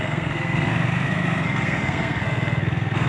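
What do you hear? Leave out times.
Diesel tractor engine running steadily under load, hauling a heavily loaded sugarcane trolley.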